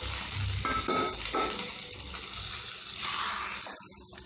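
Hot ghee with roasted cashews sizzling as it goes into freshly cooked pongal in an aluminium pressure cooker. A couple of sharp metal clinks ring about a second in. The thick rice-and-lentil mix is then stirred with a wooden spatula as the sizzle fades near the end.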